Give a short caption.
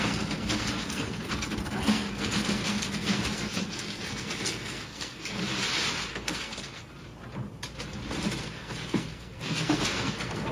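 Hydraulic excavator's diesel engine running under load, with repeated surges of the steel bucket scraping and crunching through dirt and broken concrete slabs with rebar.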